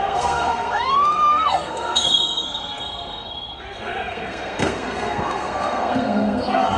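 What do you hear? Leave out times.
Basketball game on an indoor hardwood-type court: the ball bouncing and players' sneakers squeaking on the floor.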